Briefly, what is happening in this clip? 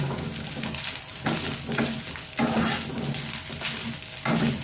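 Rice frying in a frying pan on a gas hob, stirred and scraped with a spatula: a run of scrapes and taps.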